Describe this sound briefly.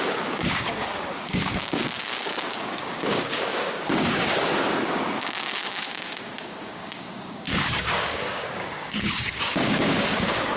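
Aerial fireworks display: shell after shell bursting in sharp bangs, with two short lulls.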